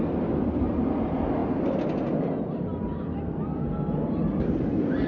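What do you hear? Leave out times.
Bolliger & Mabillard floorless steel roller coaster train (Rougarou) running steadily through its loop and track, with people's voices over it.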